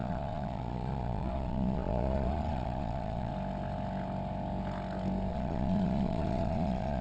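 Small outboard motors running steadily at throttle, pushing canoes across the water, a constant drone.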